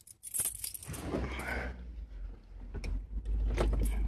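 Car keys jangling and a few sharp clicks as the ignition key of a 2000 Citroën Xsara Picasso is put in and turned, after a couple of seconds of handling noise. The car gives no response: no power is reaching it from the newly fitted battery.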